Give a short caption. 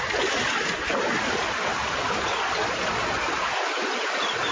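Shallow, fast-flowing river water rushing steadily.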